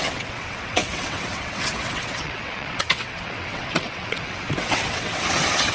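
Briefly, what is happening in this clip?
Dry sticks and leaf litter rustling and crackling as dry firewood is gathered, with many sharp snaps and cracks over a steady rustle.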